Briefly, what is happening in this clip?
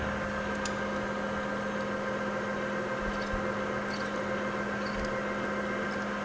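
Emco manual lathe switched on with a click, its spindle and gearbox running with a steady whine while a twist drill held in the tailstock chuck is fed into the spinning aluminium bar.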